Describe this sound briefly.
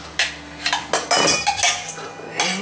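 A small stainless-steel saucepan knocked and scraped against a stainless-steel stand-mixer bowl as cold mashed potato is emptied into it: irregular metal clinks and knocks, some with a short ring.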